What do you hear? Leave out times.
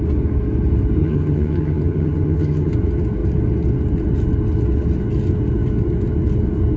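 Steady cabin noise inside a Boeing 737-8 holding for takeoff: its CFM LEAP-1B engines idling with the cabin air system, a dense rumble carrying a steady mid-pitched tone.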